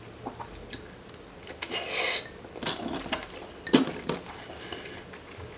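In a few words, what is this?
chewing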